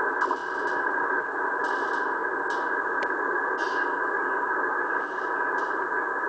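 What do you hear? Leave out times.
Heavy QRM on the 20 m amateur band, heard through an Icom IC-9100 transceiver's receiver in upper sideband: steady noise with several steady tones in it, broken by brief dips. The uploader suspects it may be a radar signal.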